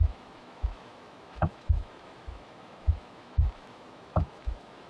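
Computer mouse clicks and soft desk thumps, an irregular scatter of about seven dull low knocks and two sharper clicks, as text is clicked and drag-selected on screen.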